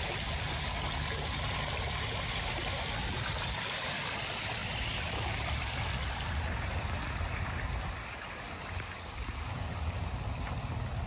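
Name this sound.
fountain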